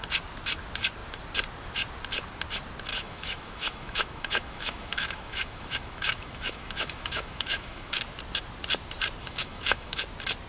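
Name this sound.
knife scraping wood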